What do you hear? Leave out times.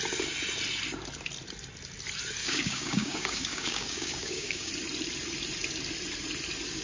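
Running water from a salon shampoo-bowl hand shower, spraying through wet hair and splashing into the basin during a rinse. The hiss of the spray drops away briefly several times and comes back.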